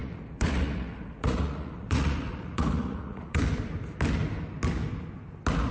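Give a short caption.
Basketball dribbled on a hard sports-hall floor in a steady rhythm of bounces, each one ringing on briefly in the hall.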